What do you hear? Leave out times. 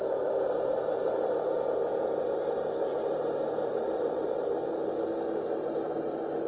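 Remote-control Scania R730 truck model driving slowly, giving a steady mechanical running sound with some rattle.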